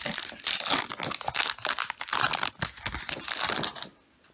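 Crinkling and tearing of a Magic: The Gathering booster pack's foil wrapper as it is ripped open and the cards are pulled out, stopping about four seconds in.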